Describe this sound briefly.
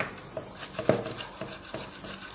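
Fresh tomatoes being grated by hand into a bowl: uneven rasping strokes of the fruit against the grater, with scattered small knocks of the grater and bowl.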